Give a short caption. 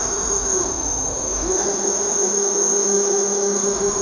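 UV flatbed inkjet printer's print-head carriage sweeping back and forth over the bed, a steady mechanical whine with a high hiss.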